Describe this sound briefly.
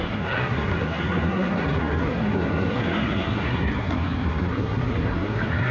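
Steady low outdoor rumble with no clear single source.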